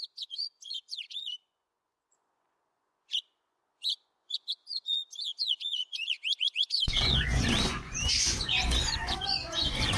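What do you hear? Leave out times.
Society finches (Bengalese finches) singing: phrases of rapid, high chirping notes separated by short pauses.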